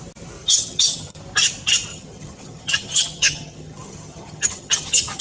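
Baby macaque crying in distress: a dozen or so short, high-pitched squeals, coming singly and in quick runs of two or three.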